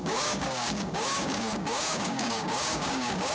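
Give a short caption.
Lamborghini Aventador LP700-4's 6.5-litre V12 being blipped over and over.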